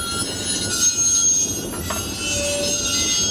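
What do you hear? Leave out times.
Steel wheels of a former Toronto PCC streetcar squealing against the rails as it turns on curved track, several high shrill tones at once over the car's low rumble.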